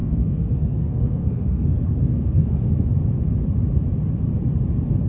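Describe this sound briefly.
Steady low cabin noise of an Airbus A350-900 in cruise flight.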